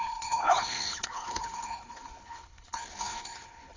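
Several short, drawn-out vocal calls that rise and fall in pitch, over a steady high ringing tone.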